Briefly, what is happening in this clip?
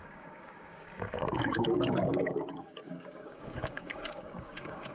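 Underwater sound at a spearfisher's camera: a faint steady hum and scattered crackling clicks.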